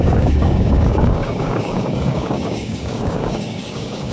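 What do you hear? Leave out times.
A passenger train running at speed, heard from an open window, with wind buffeting the microphone in gusts that come and go over the steady rush of the train.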